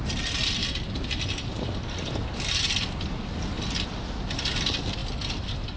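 Wind buffeting the microphone in a steady low rumble on a boat's open bow, with choppy waves against the hull rising in hissing surges several times.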